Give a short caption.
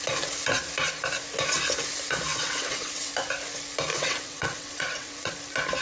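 Ground spices and tomato paste frying in oil in a stainless-steel pot, sizzling as a metal spoon stirs the masala, the spoon scraping and knocking against the pot.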